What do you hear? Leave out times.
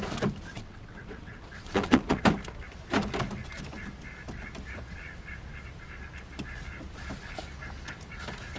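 Pigeons moving about in a loft: a few short bursts of clatter and bird sounds.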